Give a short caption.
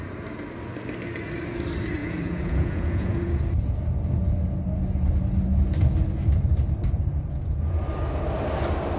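Inside a Yutong electric bus on the move.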